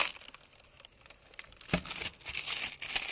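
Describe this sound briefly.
Old window-tint film being peeled by hand off a tractor cab window pane, crinkling and crackling irregularly as it comes away, with a few louder snaps.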